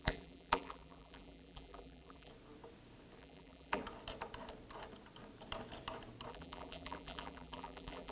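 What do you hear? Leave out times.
Small steel hardware clicking as a metal washer and lock nut are fitted by hand onto the 10 mm pivot bolt of a digital-readout display arm.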